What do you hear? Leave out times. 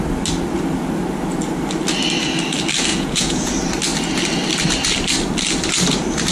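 Two plastic 3x3 speed cubes, one of them a Mini Valk3M, being turned fast: a dense run of quick clicks and clacks.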